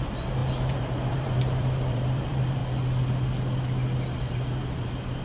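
Steady low mechanical hum, like an engine running or traffic, with a few brief, faint, high chirps and ticks from small birds over it.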